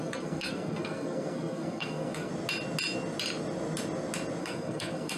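A light hand hammer, under a pound, strikes hot steel on an anvil at about three blows a second, with a short pause around a second in. Some blows leave a brief metallic ring. The hammering bends the tip of a drawn-out railroad spike down 90 degrees over the anvil's edge and squares it up.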